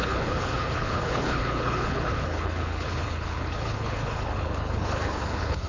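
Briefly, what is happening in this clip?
Motorcycle engine running steadily while ridden along a rough road.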